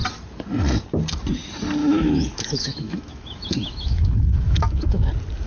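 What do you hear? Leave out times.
Eating by hand from stainless-steel plates: chewing and lip-smacking with sharp clicks and taps on the steel, while small birds chirp now and then in the background.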